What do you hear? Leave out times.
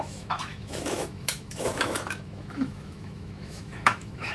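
Someone eating noodles: chopsticks clicking against a bowl now and then, with several short noisy slurps.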